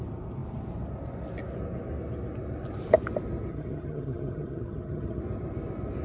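Steady low rumble of wind and background noise across the water, with a faint tick near the start and a sharp click from the fishing tackle, ringing briefly, about three seconds in, followed by a smaller click.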